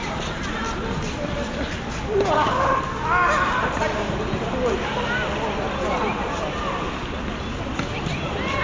Waniminamihama, Ōtsu-shi, Shiga-ken, Japan - 201812241051 Wani Public Tennis Court and Athletic Ground
Title: 201812241051 Wani Public Tennis Court and Athletic Ground
Date: 201812241051
Recorder: Zoom F1
Microphone: Roland CS-10EM
Location: Wani, Otsu, Shiga, Japan
GPS: 35.159310, 135.923385
Content: binaural tennis japan japanese people traffic wind sports children adults talking crow
24 December 2018